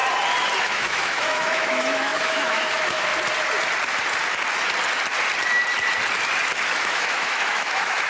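Studio audience applauding steadily, with a few voices calling out over the clapping.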